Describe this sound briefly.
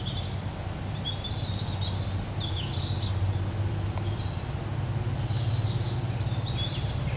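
Small birds chirping and twittering faintly, short high calls scattered throughout, over a low steady hum.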